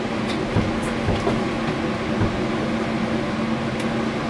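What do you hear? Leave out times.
A steady mechanical hum with a constant low tone, under a few light knocks as a small red refrigerator is gripped and handled.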